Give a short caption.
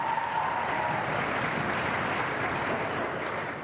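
Audience applauding.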